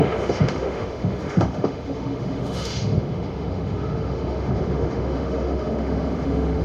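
Short-film soundtrack: a few knocks and movement sounds, a brief hiss about two and a half seconds in, then a low rumble that swells steadily louder.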